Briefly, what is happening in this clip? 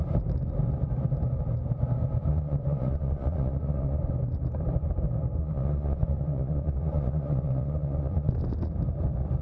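Steady wind and road rumble on a bicycle-mounted camera's microphone while riding at about 22 mph.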